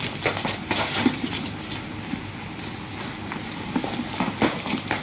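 A woman's quick footsteps, shoes tapping irregularly on the floor, over the steady hiss of an old optical film soundtrack.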